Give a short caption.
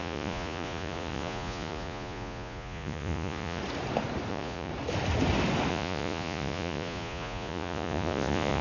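Small sea waves breaking and washing up a sandy beach.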